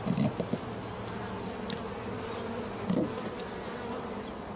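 Honey bees buzzing steadily around the opened colony, with a few short sharp clicks as a scraper blade cuts through the comb against the wooden board, the loudest a little past the middle.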